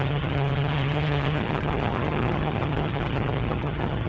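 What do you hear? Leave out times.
Motorcycle engine running hard on a race circuit, heard from a camera on the bike and mixed with wind rush; its pitch rises in short bursts of throttle several times.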